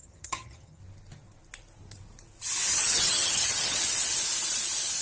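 Whole spices frying in hot oil with a low sizzle and a few sharp pops. About halfway a ground onion and peanut paste goes into the oil, and a sudden loud hiss of sizzling starts and keeps going.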